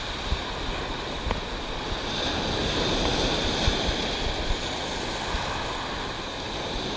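Surf washing over a rocky shoreline, a steady rush of breaking waves and foam, with light wind on the microphone.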